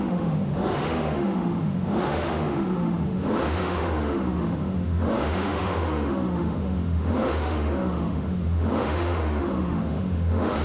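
Tuned single-cylinder Honda motorcycle engine, bored 4 mm oversize and fitted with an aftermarket exhaust, being revved in quick blips about every second and a half. Each blip falls back toward idle before the next.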